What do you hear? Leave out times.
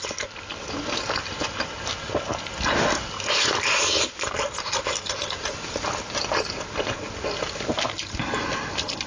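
Close-miked eating: biting into and chewing big steamed pork momos dipped in tomato achar, a run of irregular wet smacking, slurping and chewing sounds.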